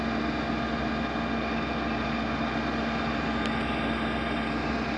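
Steady mechanical hum holding one constant low tone, with a faint click about three and a half seconds in.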